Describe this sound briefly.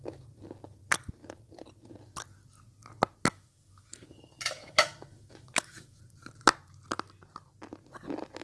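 Red slate blocks being bitten and chewed right at an earphone microphone held to the lips.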